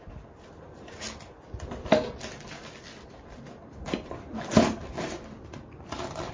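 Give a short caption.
Handling noise at a desktop computer case: a plastic bag rustling, with about six sharp clicks and knocks of plastic against the case.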